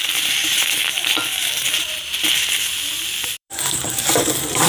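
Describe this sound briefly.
Green chilies, shallots and garlic cloves dry-roasting and sizzling in a wok, stirred with a wooden spatula that scrapes and knocks on the pan throughout.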